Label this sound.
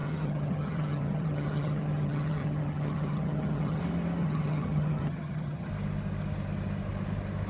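construction machinery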